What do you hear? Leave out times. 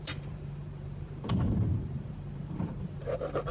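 Pencil sketching on spiral-bound sketchbook paper: short, irregular scratchy strokes with pauses between them.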